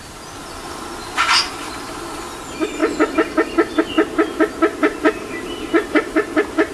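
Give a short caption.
Spruce grouse clucking.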